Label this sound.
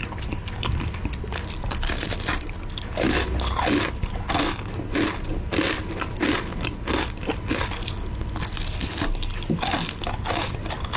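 chewing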